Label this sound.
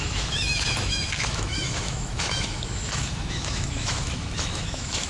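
footsteps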